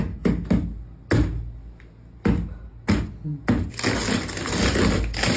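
Cardboard shipping box being handled and torn open: several sharp knocks on the cardboard, then about two seconds of dense tearing noise near the end.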